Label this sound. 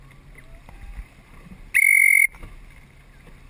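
whistle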